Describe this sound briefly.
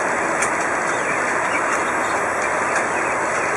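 Distant Boeing 737-800's CFM56-7B engines running steadily at low power as the airliner taxis along the runway, heard as an even noise, with a few faint bird chirps.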